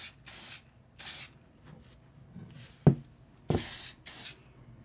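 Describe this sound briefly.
Sandpaper rubbed by hand over a 3D-printed plastic part.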